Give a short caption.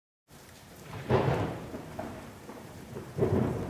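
Thunderstorm: rain falling steadily with loud rolls of thunder.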